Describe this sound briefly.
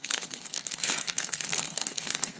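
Foil Pokémon booster pack being torn open and pulled apart by hand, the wrapper crinkling in quick irregular bursts.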